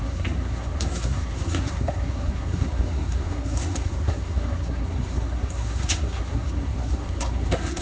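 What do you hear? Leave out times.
Pot of stew simmering on a gas stove with a steady low rumble, and scattered light taps and clicks as broccoli florets are dropped into the metal pot.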